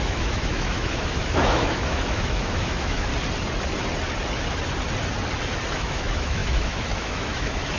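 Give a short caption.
Heavy rain falling steadily.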